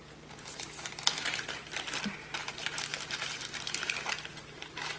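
Small plastic zip-lock bags crinkling and rustling as they are handled and opened, with a few light clicks.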